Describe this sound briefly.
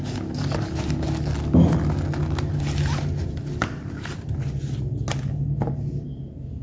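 Plastic bag and paper leaflets crinkling and rustling as they are handled and pulled from the mesh pocket of a zippered case.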